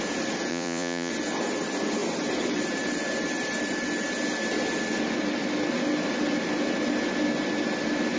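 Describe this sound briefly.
Steel bar induction hardening and tempering line running: a steady machine noise with a high, constant whine and a lower hum.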